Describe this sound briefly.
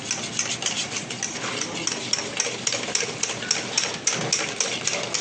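Wire balloon whisk beating thick flour batter in a stainless steel bowl: the wires clack against the metal bowl in a quick, even rhythm, with the wet slap of the batter under it.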